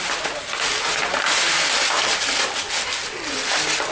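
Gift bag and tissue paper rustling and crinkling in uneven bursts as a Scottish Terrier carries and shakes the bag in her mouth, busiest in the middle.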